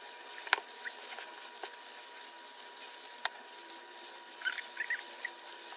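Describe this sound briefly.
Food-prep handling sounds: thin plastic gloves rustling and crinkling, a knife cutting through a kimbap roll on a wooden board, and a plastic container being handled. They come as scattered clicks and crinkles.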